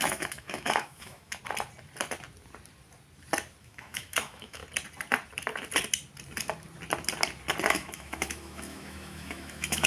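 Small die-cast toy cars clicking and clacking against a hard plastic compartment case as they are set into its slots: a string of light, irregular clicks and taps.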